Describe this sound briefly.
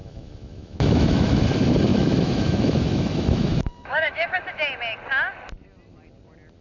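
Microlight trike's engine and pusher propeller running steadily in flight, with wind rush, loud in stretches that cut in and out abruptly. Quieter passages in between hold a faint wavering voice-like sound.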